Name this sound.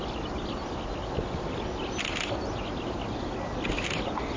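ambience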